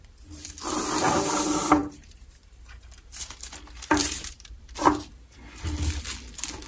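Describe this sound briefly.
Handling noises from setting up a UV bath: clear plastic film and a thin curled reflective sheet rustling and crinkling in two long bursts, with scattered light taps on a wooden tabletop.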